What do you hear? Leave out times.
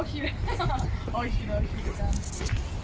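Footsteps on a dry dirt forest path, a scatter of irregular sharp steps, with faint voices talking in the background over a low steady rumble.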